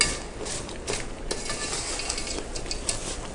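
Chunks of crunchy starch being chewed: a series of sharp, crisp crunches and crackles, with a denser crackling spell in the middle.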